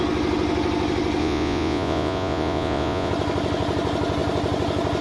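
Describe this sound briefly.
Sawmill band saw running and cutting lengthwise through a large timber beam, a steady loud mechanical drone with a fast pulse.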